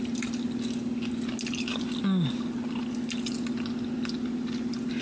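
A person chewing food, with soft mouth clicks, and a brief falling "mm" of enjoyment about two seconds in, which is the loudest sound. A steady low hum runs underneath.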